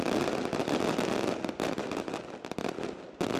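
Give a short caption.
Maltese daylight fireworks battery: aerial bursts going off in rapid, near-continuous strings of bangs and crackling reports.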